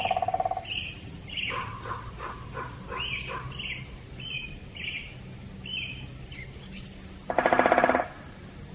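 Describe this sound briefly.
Great spotted woodpecker drumming on a tree: two short, fast rolls.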